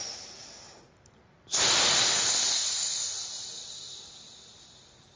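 A person breathing out forcefully with a hiss as part of a qigong breathing exercise: a softer breath out at the start, then a long strong one that begins suddenly about one and a half seconds in and slowly fades over about three seconds.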